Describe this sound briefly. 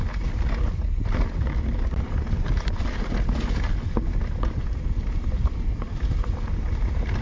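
Mountain bike riding downhill on dirt singletrack covered in dry leaves: tyre noise and rattles from the bike over bumps, under a steady low rumble of wind on the microphone.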